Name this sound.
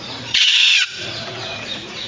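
macaw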